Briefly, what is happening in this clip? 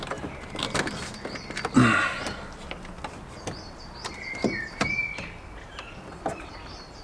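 Scattered clicks, knocks and scrapes of plastic and metal parts being handled as an induction kit's cone air filter and intake are fitted in a car's engine bay.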